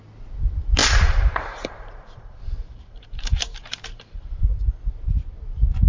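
A scoped precision rifle fires a single shot about half a second in, its report trailing off in a long echo. Around three seconds in comes a quick run of sharp metallic clicks as the bolt is worked.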